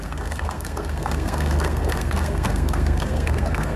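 A crowd clapping and applauding, with many irregular hand claps, over a steady low rumble.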